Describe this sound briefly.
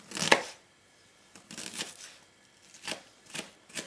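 Kitchen knife chopping onion into cubes on a plastic cutting board.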